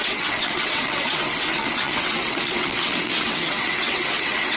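Sawmill log band saw running: a steady, even mechanical hiss with a faint high tone held through it and scattered light ticks.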